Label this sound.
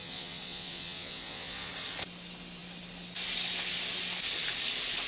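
frying food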